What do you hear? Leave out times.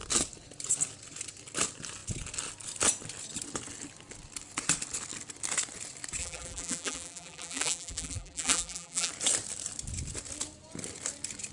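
Plastic parcel wrapping crinkling and tearing as it is cut with a utility knife and pulled apart by hand, in irregular sharp crackles.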